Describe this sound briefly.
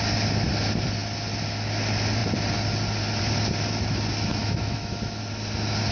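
Diesel engine of a rubber-tyred gantry crane running steadily, a continuous low hum under a noisy mechanical drone.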